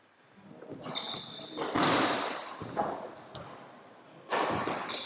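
Badminton rally: racket hits on the shuttlecock and sneakers squeaking on a wooden court floor, in an echoing sports hall. The rally sounds start about half a second in.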